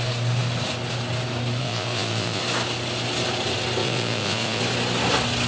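LiftMaster garage door opener running: a steady motor hum with a rattling mechanical noise as it drives the door.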